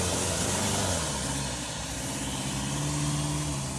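Off-road 4x4 race vehicle's engine running, its pitch shifting up and down, then holding steady.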